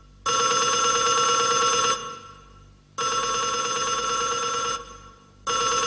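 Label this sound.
telephone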